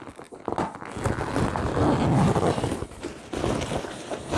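Zipper on a canoe's fabric transport bag being pulled shut, with the bag's fabric rustling as it is tugged together over the packed contents. A sharp click sounds about a second in.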